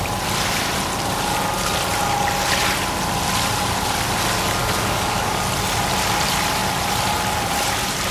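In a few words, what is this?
tugboat engine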